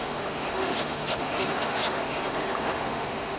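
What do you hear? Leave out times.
Felt-tip marker rubbing and scratching across paper in short, irregular strokes as a line of handwriting is lettered.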